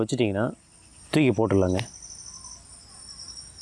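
Steady high-pitched insect trilling: several thin tones held together without a break. A man speaks Tamil over it in the first two seconds.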